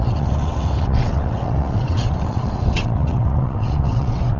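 Fly line being stripped in by hand during a fly retrieve, about five short scraping strips, over a steady low hum.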